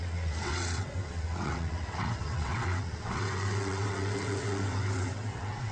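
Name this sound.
monster truck engine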